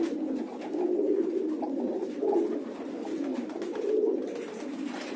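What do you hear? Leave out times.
A flock of domestic pigeons cooing together in a small loft, a continuous overlapping chorus of low coos, with occasional short clicks.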